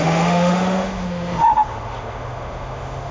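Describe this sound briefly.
Low road rumble inside a moving Hyundai Alcazar SUV gives way to the Alcazar accelerating away. Its engine note rises, dips and rises again.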